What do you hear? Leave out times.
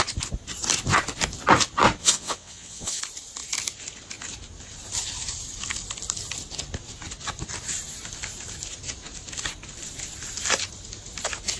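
Glossy slime being squished, stretched and poked by hand: sticky clicks, pops and crackling.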